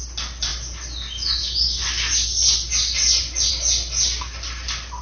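A spoon scraping a beaten egg through a small plastic sieve over a pot. It makes faint, scratchy strokes about three a second that fade out near the end.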